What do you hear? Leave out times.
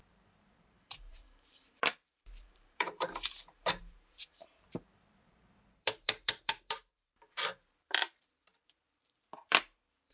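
Small steel gun parts and hand tools handled on a workbench.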